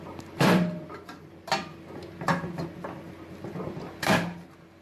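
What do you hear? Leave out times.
Irregular clicks and knocks of a sheet-metal breaker enclosure, its cover and plastic miniature circuit breakers being handled and fitted together by hand, over a faint steady hum.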